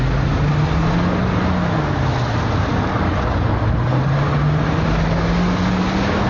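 Car engine revving up, easing off, then revving up again, under a steady rush of wind and tyre noise as the car drives along a muddy dirt track.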